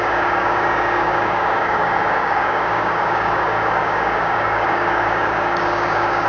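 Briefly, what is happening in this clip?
Skid-steer loader engine running at a steady speed, with a constant hum.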